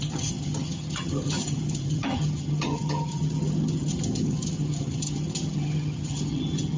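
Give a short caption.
A steel spatula tapping and scraping against a nonstick pan in a string of sharp clicks, with soft sizzling from a moong dal egg dosa cooking. A steady low hum runs underneath.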